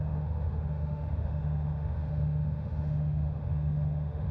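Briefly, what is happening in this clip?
Claas combine harvester running while cutting grain.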